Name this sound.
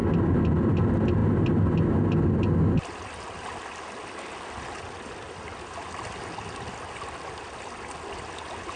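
river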